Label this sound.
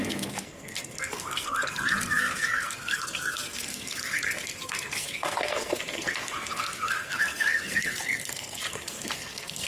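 hose water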